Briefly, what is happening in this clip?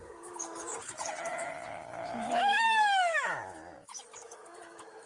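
African wild dogs and a spotted hyena squabbling over a kill: high-pitched twittering and squealing calls.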